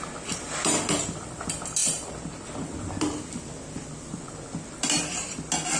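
Mustard fish curry bubbling at a boil in an iron kadai, with about five sharp clinks and knocks of kitchenware.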